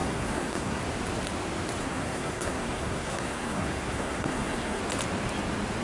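Steady outdoor wind noise with a few scattered light clicks.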